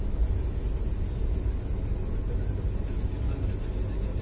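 Steady low rumble of a moving passenger train, heard from on board.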